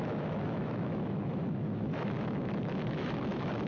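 Atomic bomb explosion as heard in a newsreel: a continuous low rumbling roar that grows harsher about two seconds in.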